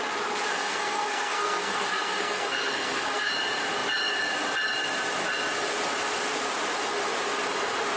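Brightline Siemens Charger diesel-electric locomotive running alongside, a loud steady drone of engine and equipment noise with several steady whining tones held throughout.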